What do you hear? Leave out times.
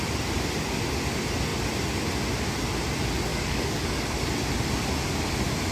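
Water pouring over a long concrete weir into a shallow pool: a steady, even rushing of the overflow.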